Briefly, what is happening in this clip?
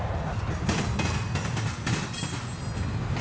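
CSX double-stack intermodal freight train passing close by: steady rumble of the locomotives and the loaded container well cars.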